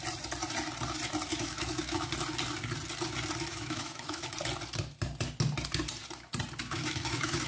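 Hand whisk beating eggs and sugar in a glass bowl: a fast, steady clatter of the whisk against the glass, pausing briefly a couple of times a little past halfway.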